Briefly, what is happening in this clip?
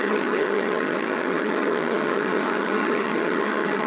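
Freight train cars rolling past on the rails: a steady, even rolling noise with a few faint held ringing tones in it.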